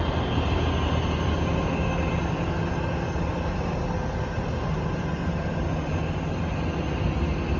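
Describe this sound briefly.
Peterbilt tow truck's diesel engine idling steadily, a low even hum.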